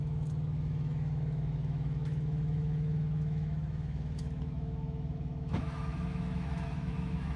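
Electric rear stabilizer jacks of a Forest River Vibe 308BHS travel trailer lowering, their motor giving a steady hum. About five and a half seconds in there is a click, and a buzzier noise joins the hum.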